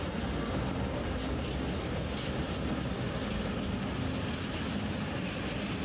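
Freight train of tank wagons rolling past close by: a loud, steady rumble of steel wheels on the rails, with clatter as the wheels cross the rail joints.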